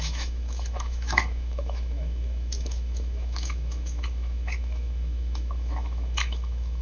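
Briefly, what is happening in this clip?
A person chewing and biting into a slice of Domino's pizza, with scattered short clicks of mouth and crust sounds, over a steady low hum.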